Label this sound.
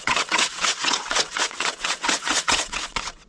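whisk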